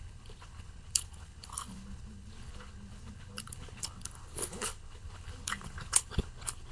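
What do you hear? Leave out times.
Close-miked person chewing and biting into pan-fried dumplings.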